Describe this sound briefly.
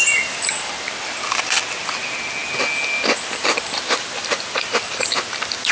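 Forest birds chirping and calling: short chirps and a few longer whistled notes, with scattered sharp clicks among them.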